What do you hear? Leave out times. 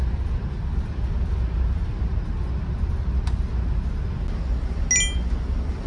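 Steady low drone of a ferry's engines, heard inside the ship.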